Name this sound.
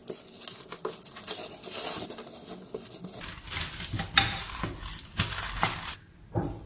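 parchment paper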